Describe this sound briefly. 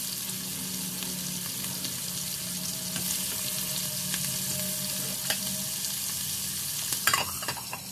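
Whole prawns frying in hot oil in a nonstick wok.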